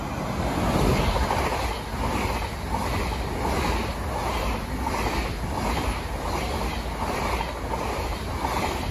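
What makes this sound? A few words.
train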